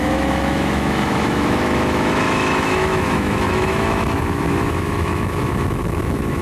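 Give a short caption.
Outboard motor on a bass boat speeding up.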